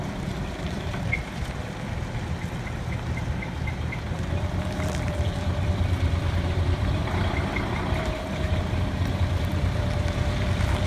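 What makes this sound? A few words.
truck engine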